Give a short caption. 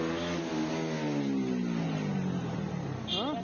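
Motorcycle engine running while riding, its pitch rising and falling in slow sweeps as the throttle opens and closes.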